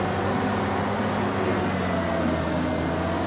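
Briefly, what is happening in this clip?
Tesmec 1075 chain trencher's diesel engine running steadily under load, with a held whine over a heavy rumble.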